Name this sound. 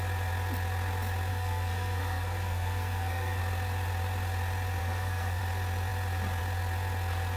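electrical hum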